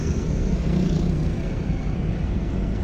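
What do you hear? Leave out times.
Car driving in traffic heard from inside the cabin: a steady low rumble of engine and tyre road noise.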